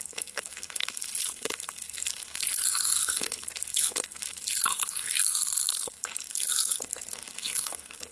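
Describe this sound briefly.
Close-miked ASMR mouth sounds: popping candy crackling and being chewed right against the microphone, mixed with the crinkle of its paper packet, in irregular bursts.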